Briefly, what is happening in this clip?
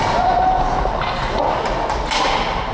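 Ice hockey game sounds: spectators' voices talking and calling out throughout.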